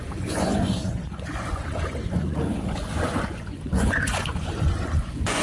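Low wind rumble on the microphone, with a few plastic clicks and knocks about three and a half seconds in as a toy combine harvester is gripped and moved by hand. Near the end a loud rushing noise cuts in suddenly.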